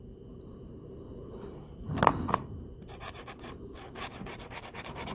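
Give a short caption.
The nib of a hot pink Posca acrylic paint marker rubbing and scratching across sketchbook paper as a colour swatch is laid down.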